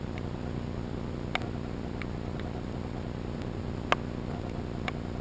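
Underwater sound over an oyster reef: a faint steady low rumble and hiss, broken by a few sharp isolated clicks, the loudest about four seconds in.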